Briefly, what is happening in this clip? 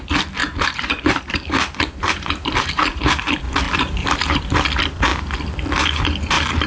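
Close-miked chewing of a mouthful of spicy braised cutlassfish and rice: many quick mouth clicks and smacks.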